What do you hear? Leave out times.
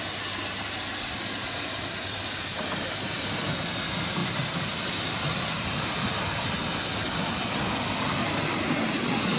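Narrow-gauge Bagnall steam locomotive Sea Lion hissing steam, with two whistle blasts.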